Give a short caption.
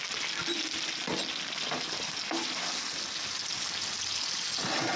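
Eggs and two burger patties sizzling steadily in a frying pan on a wood stove. A spatula scrapes the pan in two longer stretches, and there are a few sharp clicks.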